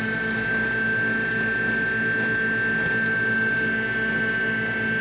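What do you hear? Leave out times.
A steady electrical hum with a high-pitched whine over it, unchanging, with a few faint clicks.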